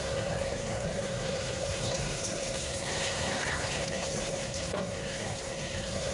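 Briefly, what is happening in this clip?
Kitchen faucet running water steadily.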